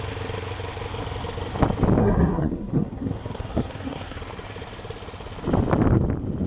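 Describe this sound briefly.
Motorcycle engine running at a steady speed while riding.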